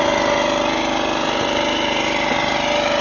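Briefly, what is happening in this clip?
Portable generator engine running steadily while it powers a hot-wedge geomembrane welder.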